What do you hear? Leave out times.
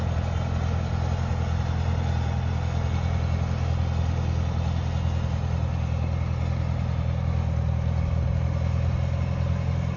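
A 1957 Farmall 350 tractor's four-cylinder engine running steadily at low throttle with a low, even note as the tractor is driven slowly.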